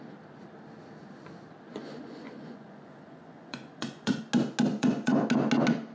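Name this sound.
hammer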